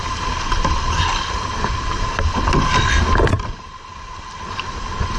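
Wind rumbling on the microphone with water noise from paddling a kayak, and a few sharp knocks about halfway through. It turns quieter about three seconds in.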